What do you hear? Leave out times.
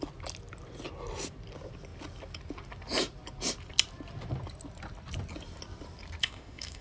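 Close-up eating sounds of a man chewing mouthfuls of raw salmon salad with raw vegetables.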